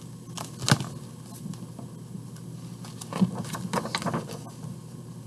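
Hands turning the large paper page of a picture book: paper rustling and flapping. A short sharp rustle comes about a second in, and a longer flurry of rustles between about three and four and a half seconds in.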